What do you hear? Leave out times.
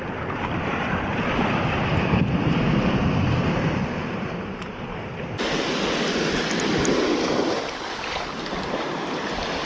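Small waves breaking and washing up a sandy shore, with wind buffeting the microphone.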